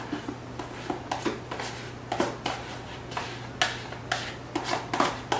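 A spoon scraping whipped topping out of a plastic tub and knocking against the tub and a stainless steel mixing bowl: a run of irregular light clicks and knocks, a few a second.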